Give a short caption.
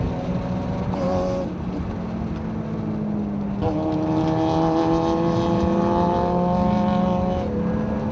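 Straight-six engine of a BMW E36 M3, heard from inside the cabin on a spirited downhill run.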